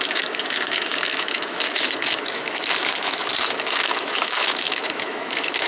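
Plastic cookie-dough wrapper crinkling in irregular bursts as it is handled, with a couple of short lulls.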